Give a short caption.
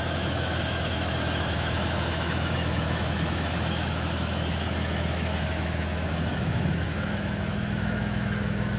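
Mercedes OM642 3.0-litre V6 turbo-diesel of a 2007 Sprinter van running steadily on its freshly replaced engine.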